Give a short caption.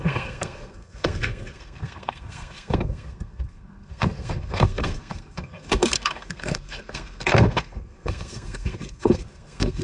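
Metal tools clinking, scraping and knocking against a tight oil filter on an ATV engine as it is worked loose.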